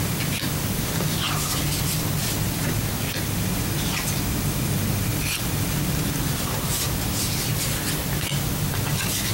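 Scattered faint ticks and light scrapes of thin cardboard map pieces being lifted off a stack and laid down on a wooden tabletop, over near-silent room tone.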